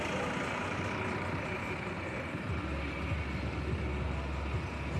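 Steady traffic noise, with a low engine rumble from a tractor and cars driving slowly past.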